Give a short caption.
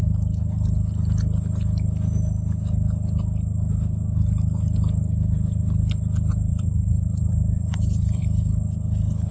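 A monkey eating a mango: faint scattered clicks and scrapes of biting and chewing over a steady low hum.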